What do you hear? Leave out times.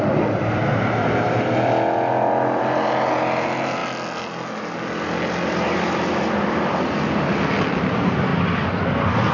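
A pack of Pro Truck race trucks' engines running at racing speed, the pitch of several engines rising and falling as they pass and accelerate.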